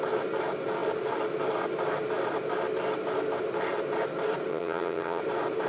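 Steady hum and hiss with a faint flutter repeating several times a second.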